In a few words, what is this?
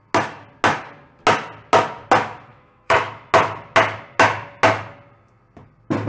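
mallet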